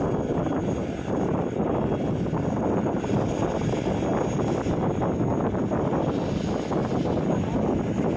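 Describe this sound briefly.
Turboprop engines of an ATR 72-600 running on the ground during engine start.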